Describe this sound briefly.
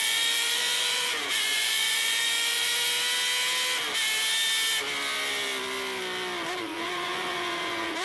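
Honda CBX 1050 air-cooled inline-six engine heard from on board while being ridden hard on a track. The engine note falls and rises smoothly as the throttle is closed and opened, with quick blips of revs a few times during gear changes.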